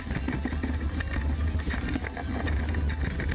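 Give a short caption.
Heavy low rumble of wind and trail vibration on a bike-mounted action camera as a mountain bike rides fast over a dirt trail, with a constant rattle of knocks from the bike and tyres over roots and leaves.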